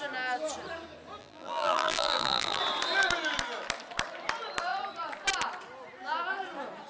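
Young football players and onlookers shouting and calling to each other on the pitch, with a run of sharp clicks and knocks starting about two seconds in, the loudest right at its start.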